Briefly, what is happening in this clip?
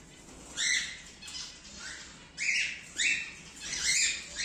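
A colony of cockatiels calling.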